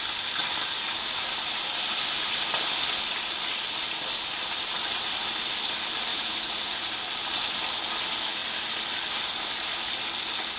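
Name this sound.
frying food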